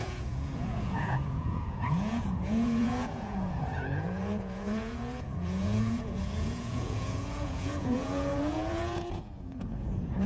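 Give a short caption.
Lexus IS drift car with a swapped Toyota 2JZ straight-six pulling away hard from a held rev.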